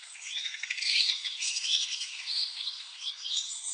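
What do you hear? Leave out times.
Several birds singing and calling over one another.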